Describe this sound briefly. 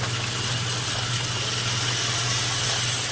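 Grain pouring from a spout into a model rail car: a steady hiss of running grain over a low steady hum.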